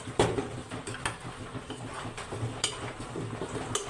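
A metal spoon stirring a wet masala and fish mixture in a steel pot, knocking against the pot's side with a few sharp clinks, the loudest one near the start.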